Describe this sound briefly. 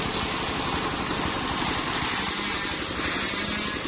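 Stationary single-cylinder diesel engine running steadily, belt-driving a large 85 cm circular saw blade.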